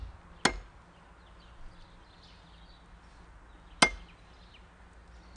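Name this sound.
cleaver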